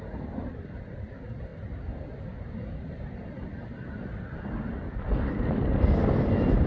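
Low rumble of a fighter jet's engines in flight, heard from the ground. It grows much louder near the end.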